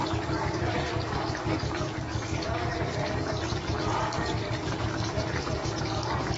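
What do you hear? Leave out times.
Chicken curry gravy simmering in a pan: a faint, steady bubbling made up of many small pops.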